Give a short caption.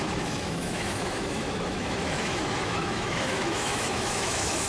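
Intermodal freight cars loaded with containers and trailers rolling past, their wheels rumbling and clacking over the rails.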